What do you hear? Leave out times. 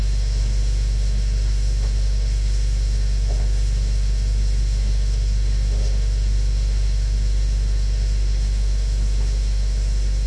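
Ninja indoor grill running with a steady fan hum and faint sizzling of food cooking inside.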